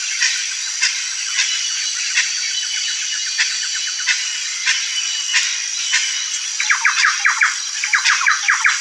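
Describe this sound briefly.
Outdoor nature ambience.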